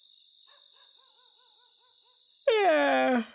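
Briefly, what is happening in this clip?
Night ambience of crickets chirping steadily.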